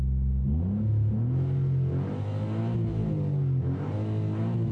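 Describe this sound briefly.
Perodua Kenari's engine and loud exhaust heard from inside the cabin while driving; the exhaust is broken.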